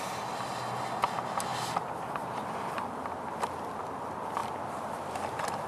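Hemlock branches rustling, with scattered small ticks and snaps of twigs and needles as a bee brush and gloved hands push into the dense boughs. Under it runs a steady, low background noise.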